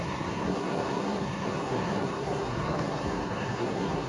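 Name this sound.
hand dryer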